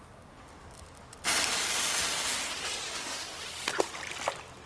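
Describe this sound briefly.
A few small clicks.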